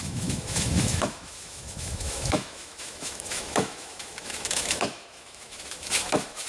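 Axe chopping into a fallen hardwood log, which he thinks is ironwood: sharp, evenly paced strikes, about one every second and a quarter, as he cuts a wide notch to buck the log.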